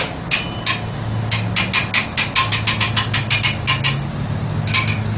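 Sharp metallic clicking from a hand chain hoist hung from a tractor loader bucket, a few spaced clicks and then a quick run of about five a second, as it takes up load on a heavy lathe. Underneath, the Oliver tractor's engine idles with a steady low hum.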